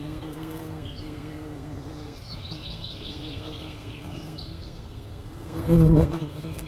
Insects in forest making noises
insects making noises when flying to flowers and doing insect things
bee, bees, bug, buzz, buzzing, field-recording, fly, flying, forest, insect, insects, nature, swarm, wasp